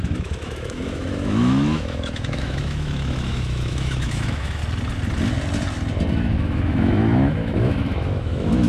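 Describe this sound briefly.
Enduro motorcycle engine revving up and down again and again as it is ridden off-road.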